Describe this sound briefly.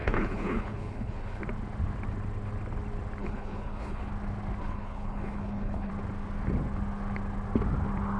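Handling noise from a camera being carried and jostled.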